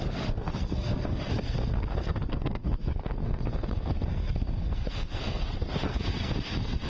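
Strong wind buffeting the microphone on a boat in rough sea, over the rush of breaking, foaming water.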